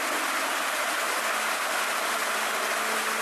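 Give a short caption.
Shallow creek water running over stones, a steady rushing.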